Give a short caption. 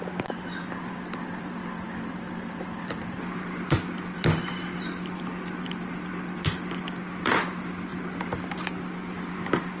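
Metal clinks and knocks of hand tools and parts during disassembly of an air compressor's tank and cast-iron pump head, scattered and sharp.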